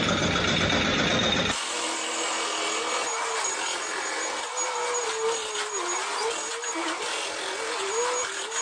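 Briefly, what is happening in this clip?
Sped-up recording of a quarry chain saw cutting into a stone block: steady machine noise full of rapid ticking, with high-pitched, wavering voices over it.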